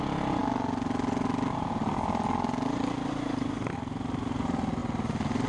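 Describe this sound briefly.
KTM 450 EXC single-cylinder four-stroke enduro engine running under way close to the microphone, its pitch rising and falling with the throttle.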